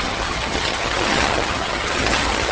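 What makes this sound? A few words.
lake waves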